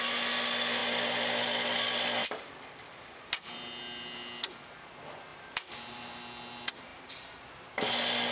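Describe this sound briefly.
Estro super-automatic espresso machine running a brew cycle.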